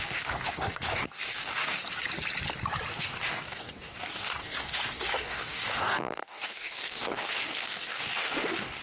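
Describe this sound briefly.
Shallow river water sloshing and splashing as hands and legs work in it at the water's edge.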